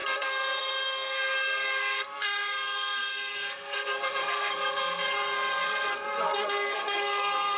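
Truck air horns blowing in long held blasts, several pitches sounding together as a chord, with short breaks about one and a half, three and a half and five and a half seconds in.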